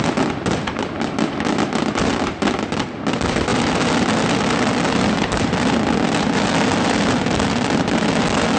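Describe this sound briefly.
Aerial firework shells bursting in rapid succession, many overlapping bangs.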